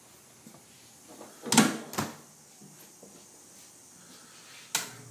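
A few sharp knocks or bumps, like a door or cabinet being handled: two close together about one and a half seconds in and one more near the end.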